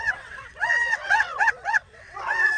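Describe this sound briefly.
A group of people shouting, shrieking and laughing excitedly through a tug of war, many voices overlapping in short high calls.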